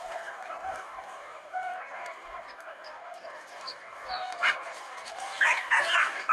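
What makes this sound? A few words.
dog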